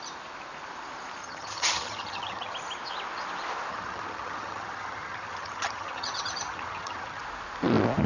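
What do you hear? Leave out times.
Birds chirping now and then over a loud, steady rushing noise.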